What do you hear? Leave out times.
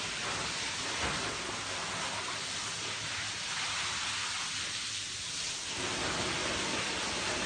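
Uneven swishing strokes of a long-handled brush scrubbing a soaked rug.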